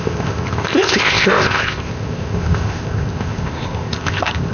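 Steady rush of a river's current, with a brief burst of splashing about a second in as a hooked trout is brought to hand at the surface.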